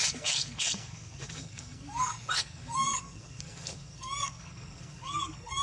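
Baby monkey giving about six short, high, squeaky whimpers, each rising and falling in pitch, starting about two seconds in. A few sharp clicks come near the start.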